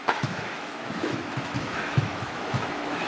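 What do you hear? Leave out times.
Jiu-jitsu grappling on a padded mat: scuffling of bodies and gi cloth.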